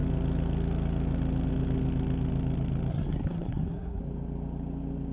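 Toro zero-turn riding mower's engine running steadily under load as the mower passes close by. It gets a little quieter about four seconds in as the mower moves off.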